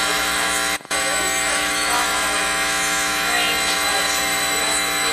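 Steady electrical mains hum with many overtones running through the audio, cutting out completely for a moment about half a second in. Faint, distant speech lies underneath.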